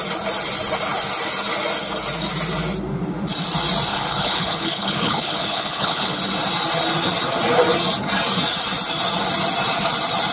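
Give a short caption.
A lathe tool cutting the outside of a spinning mulberry bowl blank on a wood lathe: a steady shearing hiss of wood being cut, broken by several short pauses where the tool comes off the wood. The lathe's motor hums underneath.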